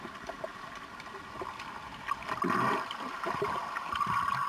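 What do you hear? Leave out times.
Muffled water noise with gurgling, picked up by a camera held under the surface.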